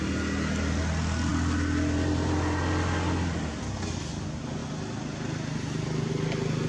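A motor vehicle's engine running, a steady low hum. Its deep tone fades about three and a half seconds in and a higher-pitched one takes over from about five seconds.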